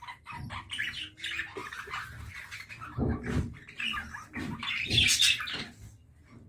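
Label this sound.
budgie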